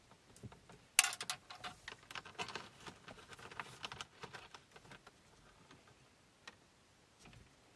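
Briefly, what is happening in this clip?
Wires and plastic dash parts being handled by hand.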